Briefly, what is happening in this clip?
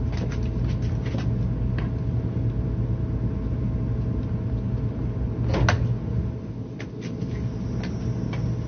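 A steady low hum with scattered sharp clicks and light knocks through it.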